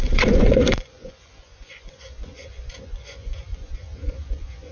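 Underwater, a loud rushing burst for most of the first second cuts off abruptly. Faint, scattered clicking and crackling of the sea follows.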